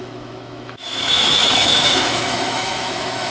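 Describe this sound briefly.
Bandsaw cutting into a small wooden block.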